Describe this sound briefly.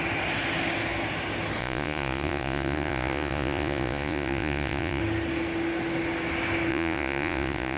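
Airbus A320 jet engines running at idle with a steady whine, as the airliner holds at the runway end before its takeoff roll.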